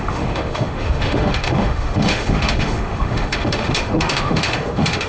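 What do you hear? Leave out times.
DOTTO road train running, heard from aboard: a steady low rumble with frequent short rattles and clicks from the carriages.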